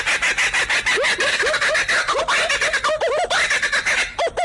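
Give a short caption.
Laughing kookaburra calling its laugh.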